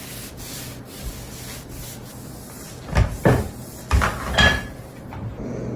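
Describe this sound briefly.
Dishes and cutlery clinking as a table is cleared.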